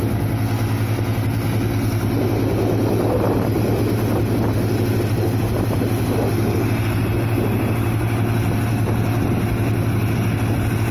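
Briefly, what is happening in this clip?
Ford tractor's diesel engine running steadily as the tracked tractor works a flooded rice paddy, a deep even drone that the owner likens to a rice-mill engine.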